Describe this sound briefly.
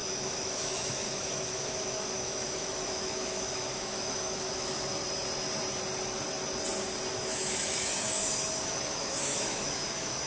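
A plastic film blowing machine running: a steady mechanical drone from its extruder motors and cooling blowers, with constant tones and a high whine. Short, loud hisses break in a few times, the first carrying a brief whistle.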